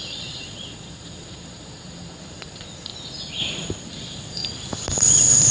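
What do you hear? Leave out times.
A steady high insect drone with faint bird chirps.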